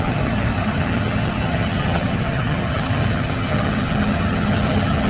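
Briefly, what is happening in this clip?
LiuGong crawler excavator's diesel engine running steadily with a constant hum while the machine digs sand.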